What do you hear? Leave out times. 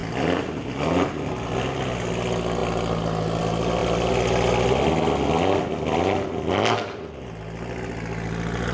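BMW E92 M3's 4.0-litre V8 revved in a few quick rising-and-falling blips.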